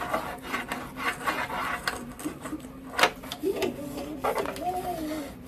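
Scratchy rubbing and scraping on the Y-axis V-rail and rollers of a Creality Ender-3 S1 3D printer as debris and swarf are cleaned off, in a run of short irregular strokes.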